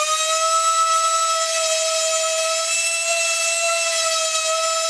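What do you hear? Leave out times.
Corded electric palm sander running on the painted steel hood of a truck, sanding out small dents and marker before glazing putty.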